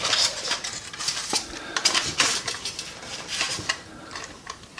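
Handling noise as a toy car is lifted out of its polystyrene foam packaging: a run of light clicks, knocks and scraping, busiest in the first half and dying down toward the end.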